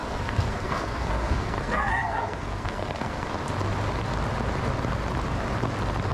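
Steady rain falling on a wet street and the surrounding roofs and awnings, an even hiss throughout. About one and a half seconds in there is one brief high-pitched call.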